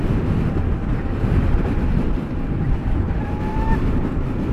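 Wind rushing and buffeting over a helmet microphone while riding a LiveWire One electric motorcycle at speed, with the electric motor's faint whine rising in pitch about three seconds in as the bike accelerates.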